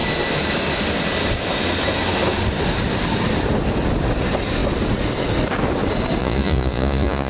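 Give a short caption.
Northern Rail Class 333 electric multiple unit running past at close range, with a continuous rumble of wheels on rail.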